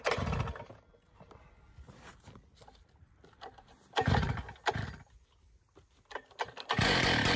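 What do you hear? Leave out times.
Stihl TS 800 cut-off saw's two-stroke engine being pull-started: several short pulls with gaps between them.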